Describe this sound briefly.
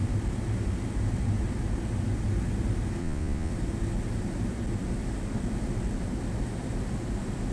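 Steady cabin noise of a McDonnell Douglas DC-9-51 in the climb after takeoff, heard from a front-row seat: a low, even rumble of airflow and its rear-mounted Pratt & Whitney JT8D engines, with a faint high steady whine above it.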